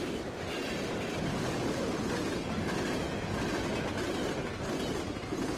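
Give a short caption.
Freight train rolling past, its cars' wheels clicking steadily over the rail joints.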